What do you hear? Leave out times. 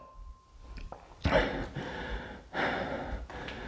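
A person's breathing close to the microphone.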